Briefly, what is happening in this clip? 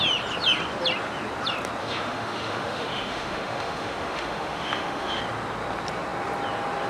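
Birds chirping.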